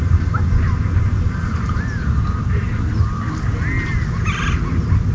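Birds calling: several short rising-and-falling whistled notes and three brief harsh calls, one at the start, one about two thirds in and one at the end, over a low steady rumble.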